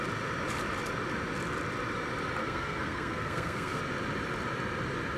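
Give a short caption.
Portable gas stove burner hissing steadily under a simmering pot.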